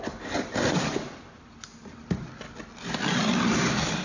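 Pocket knife slitting packing tape on a cardboard shipping box in short scrapes and clicks. About three seconds in comes a longer ripping rasp as the tape is peeled off the cardboard.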